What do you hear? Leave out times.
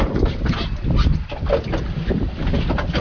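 Low rumble of the fishing boat with wind on the microphone, overlaid by many short knocks and clicks from a freshly caught fish being handled and unhooked on the boat's deck.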